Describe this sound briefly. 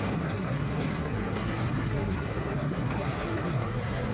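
Onboard sound of a Firebird Stratos RC plane gliding with the throttle back, mostly wind rushing over the airframe and camera.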